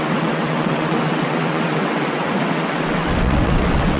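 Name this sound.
ambient noise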